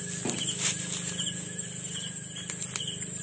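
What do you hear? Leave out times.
Crickets and other night insects chirping in a steady, evenly pulsing chorus, over a low steady hum.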